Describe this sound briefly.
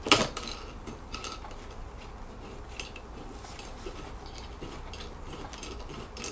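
Allen key turning and reseating in assembly bolts in a chair frame: a long run of light metallic clicks and ticks.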